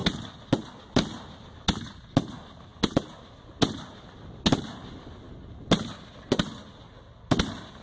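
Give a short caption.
Display fireworks firing in a rapid, steady barrage.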